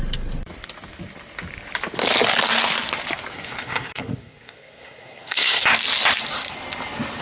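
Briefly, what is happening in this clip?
Car tyre rolling over and crushing small objects on asphalt in several short clips: crackling and crunching of plastic and candy.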